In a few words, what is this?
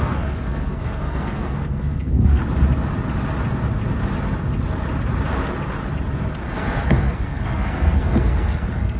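vehicle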